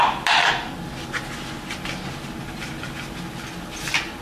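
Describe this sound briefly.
Compression tester being handled on an aluminium engine valve cover.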